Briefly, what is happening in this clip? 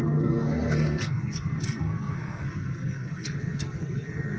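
An engine idling steadily with a low hum, with a few light metallic clicks from parts being handled.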